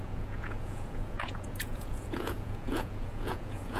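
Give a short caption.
Close-miked eating: a person biting and chewing breaded fried food from a skewer, with scattered sharp clicks as it is chewed. A steady low hum runs underneath.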